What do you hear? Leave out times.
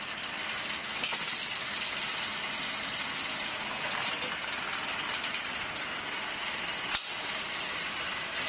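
Pallet lifting machine of a concrete block production line running empty pallets: a steady mechanical clatter throughout.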